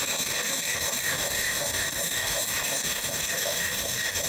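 Horizontal mill steam engine, 3-inch bore by 4-inch stroke, running smoothly on about 50 pounds of steam: a quick, even beat of exhaust and moving parts over a steady hiss.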